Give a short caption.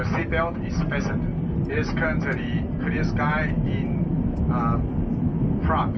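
Steady low rumble of a jet airliner's cabin in flight.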